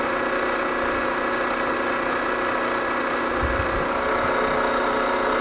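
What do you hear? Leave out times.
Milling machine spindle running steadily, a small end mill spotting a hole into a metal cylinder block.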